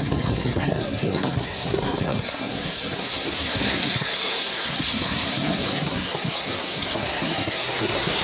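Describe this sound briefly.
Wind noise on the microphone over a steady rush and splash of river water beside a boat.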